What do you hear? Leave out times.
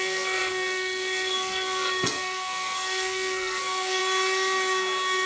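Handheld cordless vacuum cleaner running steadily: a constant motor whine over the rushing hiss of its airflow, with one brief click late on.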